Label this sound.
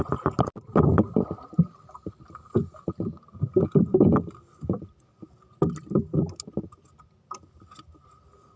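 boat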